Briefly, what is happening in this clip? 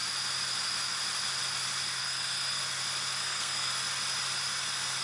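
Ford F-350's 6.0L Power Stroke V8 turbo-diesel idling steadily through a 4-inch straight-pipe exhaust with no muffler or catalytic converter. A low drone runs with a steady high whistle over it.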